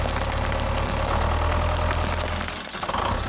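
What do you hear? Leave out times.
A motor running steadily with a low hum and a rattle of small clicks.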